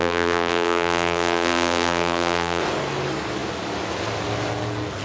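Several dirt-track pro truck racing engines running hard together as the pack goes round the track. Their notes drop in pitch as trucks go by in the first second, and a lower engine note comes in about halfway through.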